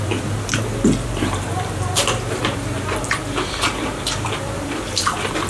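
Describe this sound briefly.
Close-miked eating: wet chewing and lip-smacking clicks, fingers working biryani rice on steel plates, and a crisp bite into a cucumber slice, over a low steady hum.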